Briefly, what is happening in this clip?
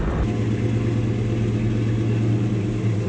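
An old Dodge pickup's engine heard from inside the cab while driving, its pitch climbing and dropping again and again as it accelerates and shifts through the gears.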